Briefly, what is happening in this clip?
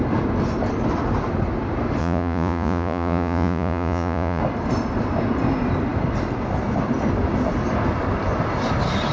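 Steam-hauled train of passenger coaches rolling slowly past, with a steady rumble and wheels clacking over the rail joints.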